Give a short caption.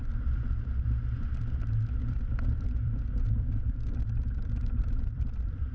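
Mercedes-Benz 190E 2.3-8v's four-cylinder engine running steadily as the car drives a grass rallycross course, heard through a camera mounted on the outside of the car, with a heavy low rumble throughout.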